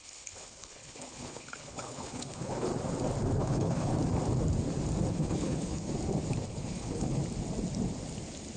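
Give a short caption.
Thunder rolling.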